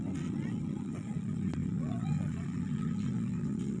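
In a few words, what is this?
engine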